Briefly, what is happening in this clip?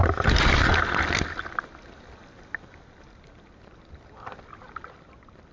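Sea waves breaking and sloshing, in two loud noisy surges.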